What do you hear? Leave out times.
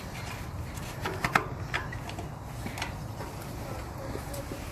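Coiled trailer electrical cables being handled and their plugs pushed into the dummy sockets on the holder: a few faint, scattered clicks and knocks over a low steady background.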